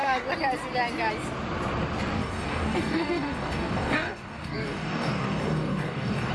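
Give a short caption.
Busy city street: steady traffic noise from passing vehicles, including a bus, with people talking in the background.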